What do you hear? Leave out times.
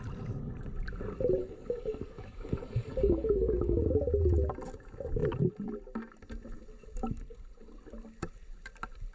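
Muffled underwater sound of a diver moving through the water: low rumbling water movement and bubbling.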